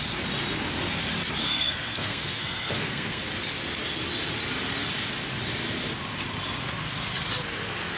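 Steady street traffic noise, with a few faint knocks through it.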